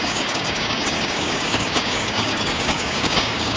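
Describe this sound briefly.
Rushing creek water pouring over rocks, a steady rush.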